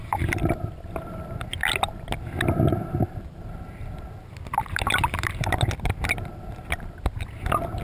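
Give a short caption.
Underwater sound picked up through a GoPro's waterproof housing.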